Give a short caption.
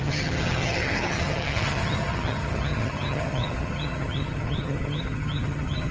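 A motorcycle passes on the road.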